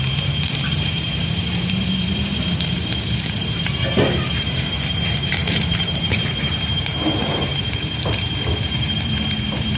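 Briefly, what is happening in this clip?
Charcoal fire crackling, with many short sharp pops, under catfish grilling on bamboo skewers. A steady high-pitched whine runs underneath.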